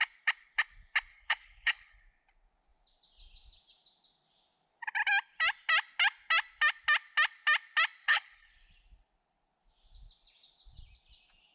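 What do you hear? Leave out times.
Hand-worked friction turkey call (pot-type, played with a wooden striker) yelping like a hen. There are four runs of six to eight yelps, and the last is a faster, louder run of about a dozen.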